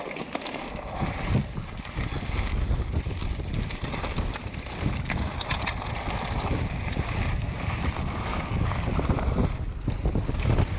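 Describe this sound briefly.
Wind buffeting a bike-mounted action camera's microphone, with the tyres of a downhill mountain bike crunching over loose slate gravel and short clicks and rattles from the bike.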